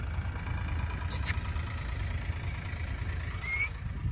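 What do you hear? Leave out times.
An engine running steadily at idle.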